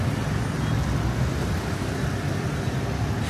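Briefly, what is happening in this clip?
Steady rumble of road traffic and engines, with no single vehicle standing out.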